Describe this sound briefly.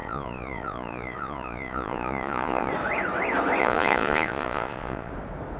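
Car alarm cycling through its tones: a last beep.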